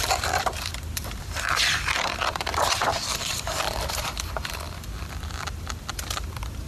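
Paper rustling and scraping as a page of a large picture book is turned and smoothed flat, loudest about one and a half to two and a half seconds in.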